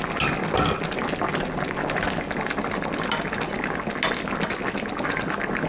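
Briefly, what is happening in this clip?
Mackerel and aged-kimchi stew bubbling at a steady simmer in a stainless steel wok, a dense crackling of bursting bubbles in thick sauce.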